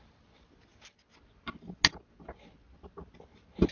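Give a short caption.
Irregular metal clicks and knocks from handling and taking apart a miniature Soviet cast-metal sewing machine, with a rod being drawn out of its arm. The knocks come singly.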